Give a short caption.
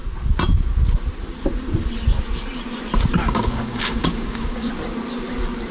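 Bees buzzing in a steady drone, with a few sharp knocks from handling.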